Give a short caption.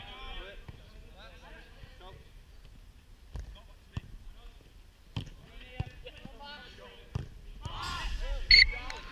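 Outdoor five-a-side football play on artificial turf: players shouting and calling across the pitch, with several dull thuds of the ball being kicked, over a steady low rumble on the microphone.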